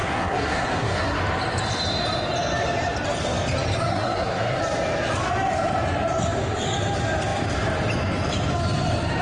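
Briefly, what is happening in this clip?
Basketball being dribbled and bounced on a hardwood gym court during a game, mixed with players' and onlookers' voices, in an echoing hall.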